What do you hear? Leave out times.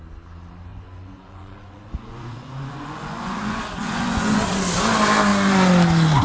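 Lancia Delta HF Integrale Evo Group A rally car's turbocharged four-cylinder engine approaching at full stage pace, growing steadily louder.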